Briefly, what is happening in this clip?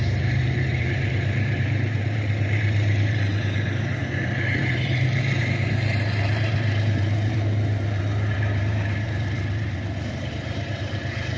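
Amtrak diesel passenger train pulling out of a station, with a deep steady engine drone and the rolling rush of the passenger cars going past.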